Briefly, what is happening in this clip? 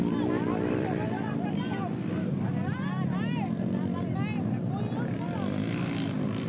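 Racing dirt-bike engines revving up and down as motorcycles ride round a motocross track, with voices over them.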